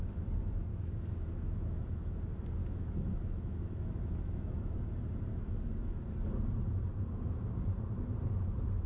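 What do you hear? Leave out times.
Steady road noise inside a car's cabin at highway speed: a low rumble of tyres and wind.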